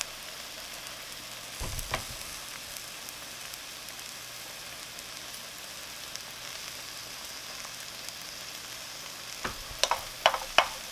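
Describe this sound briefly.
Eggs and diced vegetables sizzling steadily in a nonstick frying pan.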